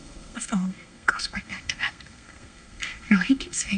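Hushed, whispered dialogue in short broken phrases, with strong hissing consonants and a pause of about a second in the middle.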